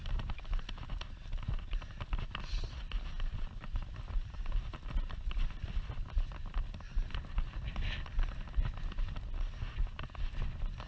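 Mountain bike ridden over a rough dirt track: tyres running over stones and ruts, with many small knocks and rattles from the bike, over a constant low rumble of wind on the camera microphone.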